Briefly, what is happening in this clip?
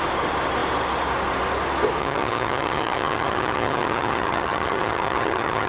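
Diesel engine of a stationary KiHa 40-series railcar idling steadily.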